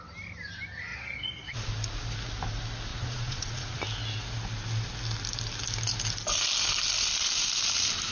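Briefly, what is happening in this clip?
Chopped onion frying in oil in a pan, sizzling steadily while it is stirred.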